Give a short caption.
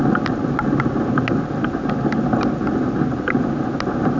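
Raindrops ticking irregularly on the plastic waterproof housing of an action camera, over a steady, muffled rush of rain and wind heard through the sealed case.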